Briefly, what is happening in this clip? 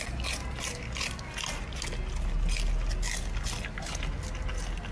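Golden retriever puppy chewing and tearing crisp napa cabbage leaves.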